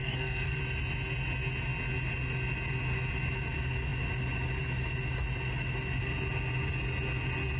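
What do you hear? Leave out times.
Cabin sound of a McDonnell Douglas MD-88 taxiing, its rear-mounted Pratt & Whitney JT8D turbofans running at low taxi power. A steady rumble.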